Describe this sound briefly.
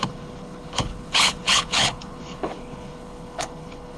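Handling noise of a cordless drill and hands working at a car's dashboard around the factory radio's mounting screws: scattered light clicks and knocks.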